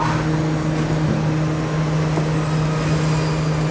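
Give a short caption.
Steady low machine hum from a pizza truck's conveyor oven and fans, with sharp knocks and clanks as a metal pizza pan and tongs are handled and a rocker pizza cutter chops down through the crust onto the cutting board.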